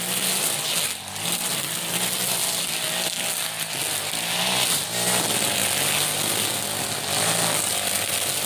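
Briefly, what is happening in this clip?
iPower EH40 40cc four-stroke brush cutter running under load, its nylon-line trimmer head cutting through grass and weeds. The engine speed rises and falls again and again as the throttle is worked.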